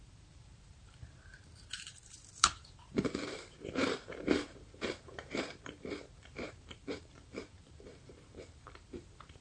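A homemade whole-wheat cracker is bitten with a sharp crisp snap about two and a half seconds in. It is then chewed, with a run of dry crunches about twice a second that grow fainter.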